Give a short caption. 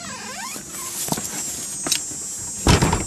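Storm door squeaking on its hinges as it swings, with a few light clicks.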